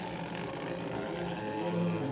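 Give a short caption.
Tuba and bowed double bass playing low sustained notes in free improvisation.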